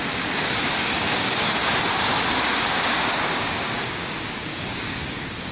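Ocean surf: waves breaking and washing in close by, a steady rush that swells about one and a half to two and a half seconds in and eases off after.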